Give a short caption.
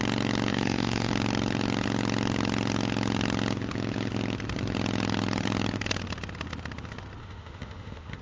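Harley-Davidson Forty-Eight's 1200 cc V-twin through Vance & Hines exhaust pipes, running steadily under way.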